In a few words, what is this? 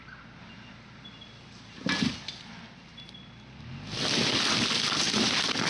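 log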